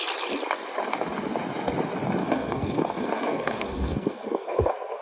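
2007 Chevrolet Colorado pickup driving slowly and turning on a gravel lot, its tyres crunching over the loose stones.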